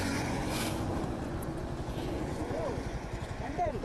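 Motorcycle engine idling at a standstill, a steady low pulse, with another vehicle's hum and hiss passing in the first second.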